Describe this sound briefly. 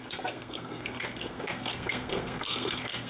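Close-miked chewing of a slice of pizza with a well-done crust: dense, irregular crunches and wet mouth clicks.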